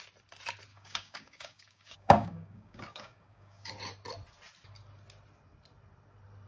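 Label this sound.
spice grinder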